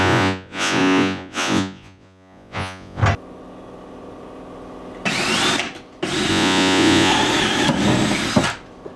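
Cordless drill driving screws to fasten an upper wooden cabinet, running in several short bursts and then in one longer run of about two and a half seconds.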